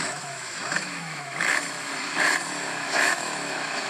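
A recorded engine revving, its pitch rising and falling several times, with four louder bursts of noise about every three-quarters of a second.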